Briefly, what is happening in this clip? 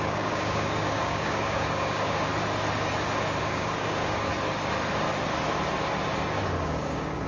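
Wood-Mizer sawmill engine running steadily.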